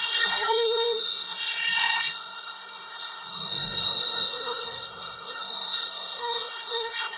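DIY CNC router carving an MDF board: the spindle runs with a steady whine while the bit cuts. The tones shift and break every half second or so as the machine moves the bit through the cut.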